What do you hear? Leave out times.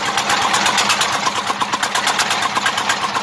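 Small engine of a portable water pump running steadily at a fast, even beat, pumping water out of a swamped boat's hull through a hose.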